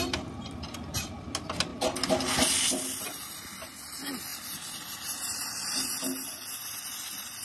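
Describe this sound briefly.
Oxy-fuel gas torch hissing steadily as it heats the steel of a truck chassis frame.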